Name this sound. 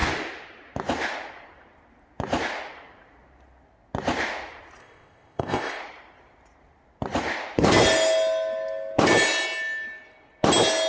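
rifle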